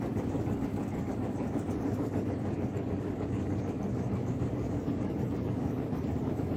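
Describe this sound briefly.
Needle-punch nonwoven machine running: a loud, steady mechanical noise with an even low hum underneath.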